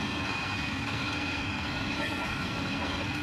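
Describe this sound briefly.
Empty narrow-gauge diesel coal train rolling past at close range as it picks up speed, its wagons rattling and clacking over the rails. Under the rattle runs a steady hum that creeps slowly up in pitch.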